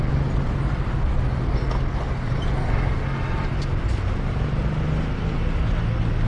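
Super Power Cheetah 110cc motorcycle engine running steadily at low speed in slow traffic, heard from on the bike over a haze of road and wind noise.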